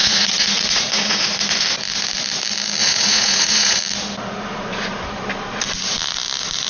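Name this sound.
MIG welder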